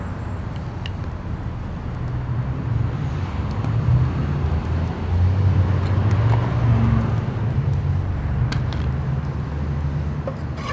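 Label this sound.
cooking pot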